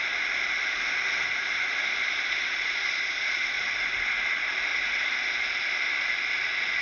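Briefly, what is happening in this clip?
Steady, loud underwater hiss from a GoPro in its waterproof housing, mounted on a scallop dredge being towed along the seabed. Water rushes past the moving gear, with a few faint steady tones running through it.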